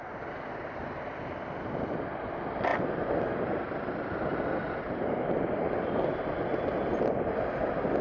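Riding noise on a Honda CBR250R motorcycle: wind rushing over the microphone with the engine beneath it, growing louder over the first few seconds as the bike picks up speed, then holding steady.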